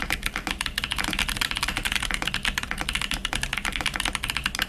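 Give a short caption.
Fast continuous typing on an LZ Physix custom mechanical keyboard with an FR4 plate, lubed Kiwi/Boba switches with UHMWPE stems, and lubed Durock stabilizers: a dense stream of keystrokes with a few brief pauses.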